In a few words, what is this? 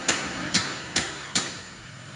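hammer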